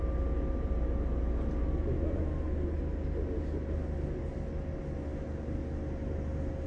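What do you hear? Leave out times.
115-series electric train (motor car KuMoHa 114-501) running at speed, heard from inside the car: a steady low rumble of wheels on rail with a steady whine over it.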